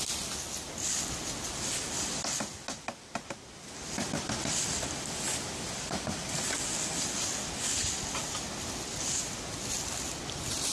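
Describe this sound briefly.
A series of sharp knocks and taps as a box in the undergrowth is handled.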